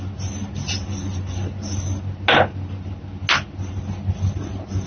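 Wooden rolling pin rolling over flour-dusted dough on a counter: soft hissing swishes, repeating, with two sharp clicks about two and a half and three and a half seconds in.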